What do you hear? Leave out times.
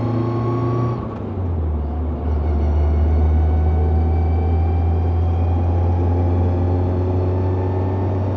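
Car driving with its H1R4 manual gearbox whining over the engine hum, the whine slowly rising in pitch as the car gathers speed.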